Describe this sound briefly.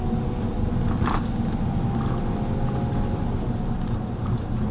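Scania OmniLink city bus running, its engine and drivetrain giving a steady low rumble.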